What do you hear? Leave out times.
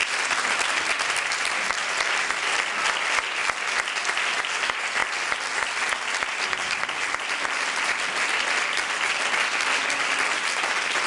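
Theatre audience applauding, a dense, steady round of clapping that keeps up without a break.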